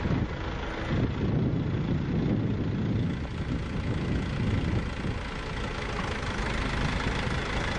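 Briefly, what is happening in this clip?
John Deere 480B rough terrain forklift's engine running steadily as the machine drives across gravel.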